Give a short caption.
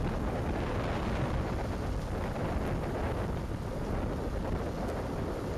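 Wind rushing loudly over the microphone of a downhill longboard rider travelling at speed, mixed with the steady rumble of longboard wheels rolling on asphalt.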